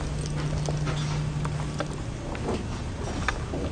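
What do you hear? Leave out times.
Footsteps on a hard floor, irregular taps, over a steady low hum.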